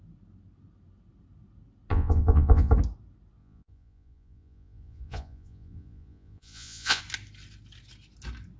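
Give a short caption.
Kitchen sounds around a pot on the cooktop.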